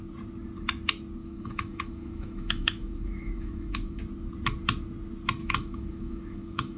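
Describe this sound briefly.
Control knob on an Asus ROG Azoth keyboard clicking as it is worked through its functions: many sharp, irregular clicks, sometimes in quick pairs, over a faint steady hum.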